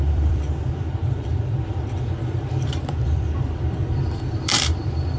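Steady low hum, with a few faint ticks and one short, sharp noise near the end.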